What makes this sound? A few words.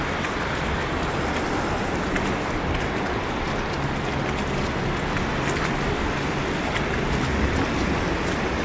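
car traffic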